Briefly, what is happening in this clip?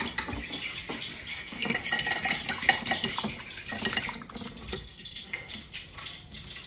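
Light kitchen clatter: small clinks and taps of a fork and dishes.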